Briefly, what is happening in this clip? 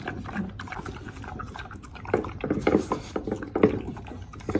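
American Bully dog eating from a stainless steel bowl: irregular chewing, slurping and licking, with frequent sharp clicks against the metal bowl.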